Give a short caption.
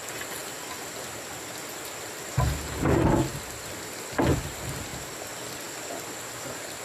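Wooden planks knocking and clattering against a plank-built wooden box as boards are handled and fitted onto it.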